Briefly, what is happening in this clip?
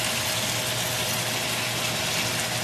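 Fish fillets and onion sizzling steadily in oil in a frying pan as frozen mixed vegetables are spooned in.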